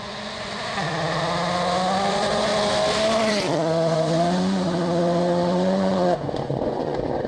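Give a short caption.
Rally cars driven flat out on a dirt stage, engines climbing through the revs and stepping down at each upshift, over and over. The engine noise swells and fades with several passes.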